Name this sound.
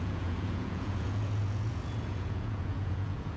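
road traffic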